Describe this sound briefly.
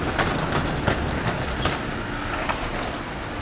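City street sounds: a steady hum of traffic with frequent, irregular sharp clicks and taps.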